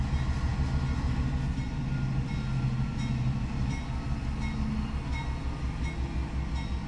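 CN 2582, a GE Dash 9-44CW diesel locomotive, running as it rolls slowly past. Its engine gives a steady low drone, and light regular clicks come in from about one and a half seconds in.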